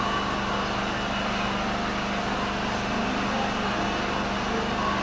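Steady machine hum with a hiss underneath, unchanging throughout.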